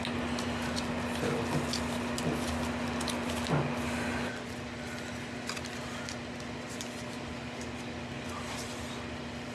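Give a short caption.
Hands handling cards and packaging on a table: scattered small clicks and rustles over a steady low hum.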